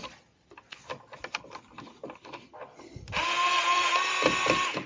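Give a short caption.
Screwdriver backing a screw out of a water softener's control head.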